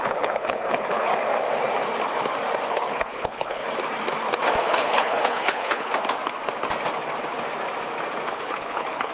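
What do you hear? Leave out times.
Miniature steam locomotive running along the line: a steady rushing noise with occasional clicks from the wheels on the track.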